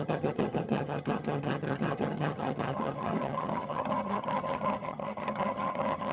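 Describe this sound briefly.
Japanese pull saw cutting an angled V notch into a wooden board, an angled cut that is partly across the grain and partly a rip cut.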